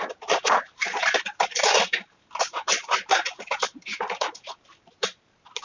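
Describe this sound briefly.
Kitchen knife slicing through and peeling off the crisp, fleshy bracts of an elephant foot yam flower: a run of short crunching and tearing crackles at irregular intervals.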